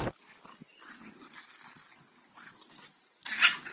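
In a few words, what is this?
wind, dog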